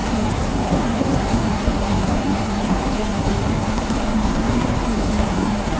Binckhorst, Laak, The Netherlands - Airco fan mechanical noises
Binckhorst.
Sound of an airco fan goes through changes. Please notice the sudden mechanical "klang" noise at 0:56 which sounds like the rattling near the end of the file.
Recorded with 2 DPA 4060's and an Edirol R-44